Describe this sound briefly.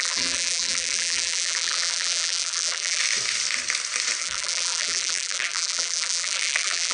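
Chicken legs frying in hot fat in a cast-iron pot: a steady sizzle with crackles, and a few knocks as the pieces are turned and moved.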